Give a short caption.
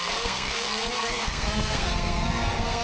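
Modified two-stroke racing chainsaws at full throttle, cutting through a squared timber beam. The engine pitch rises and falls again and again as the saws bog in the cut and rev free, with more than one saw running at times.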